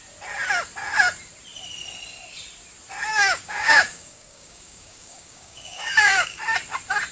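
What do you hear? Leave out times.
Red junglefowl rooster kept as a decoy, giving its lure call.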